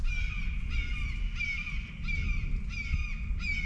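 Hawks calling overhead: a series of short, high-pitched calls repeated roughly twice a second.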